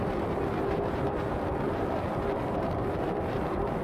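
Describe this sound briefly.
A car travelling at highway speed: steady tyre and road noise with a constant hum running under it.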